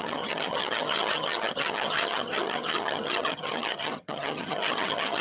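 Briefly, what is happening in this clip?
A mixing tool scraping fast round a plate while stirring glue and activator into slime: a loud, steady run of quick rasping strokes.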